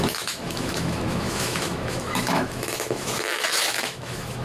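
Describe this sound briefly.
Plastic packaging crinkling and crackling in bursts as hands handle a courier pouch and peel tape and plastic wrap off a bubble-wrapped parcel.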